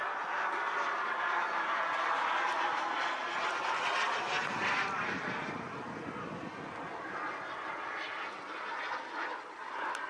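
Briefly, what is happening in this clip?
BVM Ultra Bandit model jet's JetCat P-200 gas turbine heard from the ground as the plane flies past overhead: a loud jet noise with sweeping, phasing tones as it moves.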